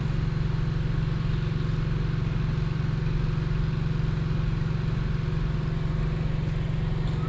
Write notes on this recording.
Village entrance, Nearby train tracks, After the train passes, Pumps, School children's voice, Bird cry